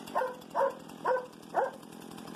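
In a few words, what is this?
chainsaw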